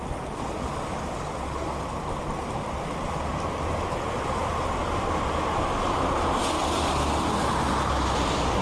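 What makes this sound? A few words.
river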